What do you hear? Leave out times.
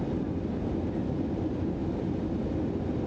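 Steady cabin roar of an Airbus A320neo in descent, heard at a window seat over the wing: the Pratt & Whitney PW1127G geared turbofan and rushing airflow.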